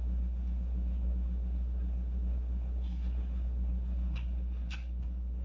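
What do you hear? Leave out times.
Loud steady electrical mains hum with several higher steady tones stacked above it, under faint scattered clicks and soft crunches of gingerbread being chewed.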